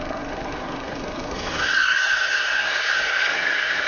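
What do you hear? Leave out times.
Record Power SS16V variable-speed scroll saw starting and running unloaded.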